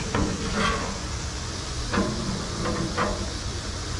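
Yellowtail snapper fillets sizzling steadily in hot oil on a steel flat-top griddle, with a few short scrapes of a metal spatula against the griddle surface as the fillets are turned, near the start and again about two and three seconds in.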